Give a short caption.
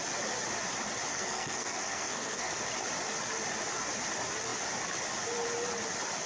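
Steady rush of water pouring from a water-play structure's overhead spout and splashing into the pool.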